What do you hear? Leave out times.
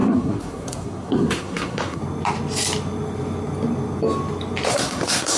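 Grapes and cubes of cheese dropped by hand into a small glass bowl, making irregular clinks and taps on the glass, about ten in all. A steady low hum runs underneath.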